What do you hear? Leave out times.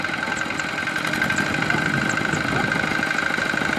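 Single-cylinder diesel engine of a two-wheel walking tractor running hard and steady with a rapid knocking beat as it hauls a rice-laden trailer through mud.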